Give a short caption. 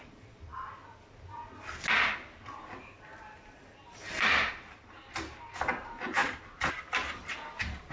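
Kitchen knife chopping an onion on a plastic cutting board: irregular sharp knocks of the blade on the board.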